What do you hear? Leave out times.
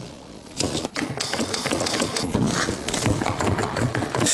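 Clicking and crackling handling noises as adhesive tape is pressed onto a cordless circular saw's base plate and the saw is set on the aluminium sheet.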